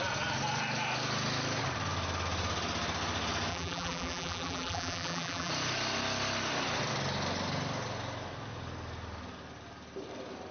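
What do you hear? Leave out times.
Yamaha Rhino UTV's engine running as the machine is driven back and forth, the engine note rising and falling a few times.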